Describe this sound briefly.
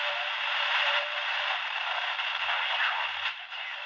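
FM radio static: a steady hiss from a Nokia 130 phone's FM receiver tuned to a weak long-distance station on 91.8 MHz, with the broadcast lost under the noise.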